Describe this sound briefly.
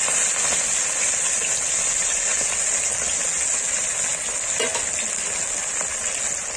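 Bhetki (barramundi) fish steaks frying in hot oil in an iron kadai.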